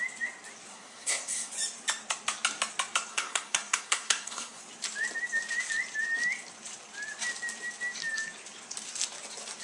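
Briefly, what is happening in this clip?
Puppies whining in short, thin, wavering high whimpers, several times.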